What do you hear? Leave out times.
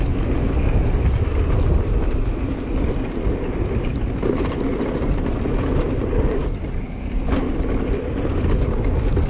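Wind rushing over an action camera's microphone as a mountain bike rolls fast down a dirt trail, mixed with the rolling noise and occasional knocks of knobby tyres on hard-packed dirt.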